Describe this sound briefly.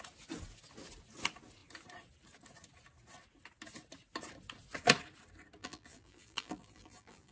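Scattered small metal clicks and taps of pliers working a cotter pin out of a motorcycle's linkage, a few sharper ticks standing out.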